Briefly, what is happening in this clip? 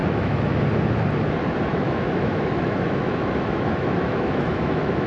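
Niagara Falls: a loud, steady rush of falling water and spray heard right beside the falls, unchanging throughout.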